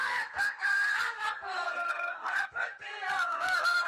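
A man singing at full voice into a handheld microphone, amplified loud: long held notes that waver in pitch, broken by short pauses between phrases.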